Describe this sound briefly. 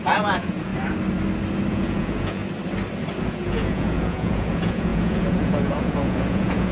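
Steady low rumble of engine and road noise heard inside the cabin of a moving coach bus. A few brief wavering higher-pitched sounds rise above it.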